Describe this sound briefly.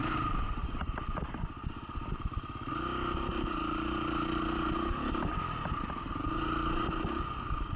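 Husqvarna FE350 four-stroke single-cylinder dirt bike engine being ridden off-road, the throttle opening into repeated revving bursts and easing off between them. Sharp clattering knocks run through it.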